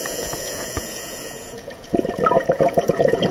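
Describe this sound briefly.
Scuba diver breathing through a regulator underwater: three slow breaths, each a high hiss on the inhale and a longer, louder burst of bubbling on the exhale.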